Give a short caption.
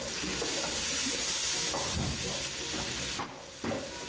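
Diced sweet potatoes and leeks sizzling in a hot stainless steel stockpot while a wooden spoon stirs them, scraping and knocking against the pot.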